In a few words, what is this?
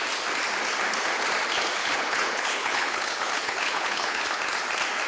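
crowd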